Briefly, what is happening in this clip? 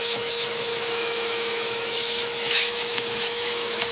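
Vacuum cleaner running with a steady, high motor whine as its hose and crevice nozzle suck over car carpet and seat fabric, with a few brief knocks of the nozzle against the interior.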